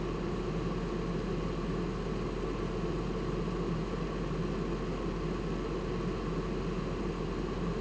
Sound effects > Objects / House appliances
MACHAppl-MCU Heater, Turn On, Run, Off Nicholas Judy TDC
A heater turning on, running and turning off.
run, turn-on, turn-off, heater